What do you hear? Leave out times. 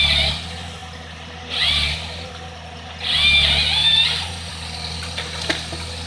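Timberjack forestry harvester's diesel engine running steadily.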